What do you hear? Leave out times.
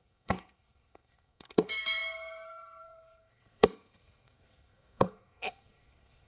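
Steel axe chopping into a wooden log.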